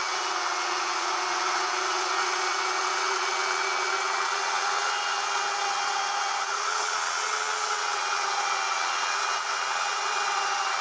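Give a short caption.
Plunge router running steadily while cutting a shallow recess into a plywood workbench top: a motor whine over the hiss of the bit cutting, its pitch dipping slightly now and then as the bit takes load.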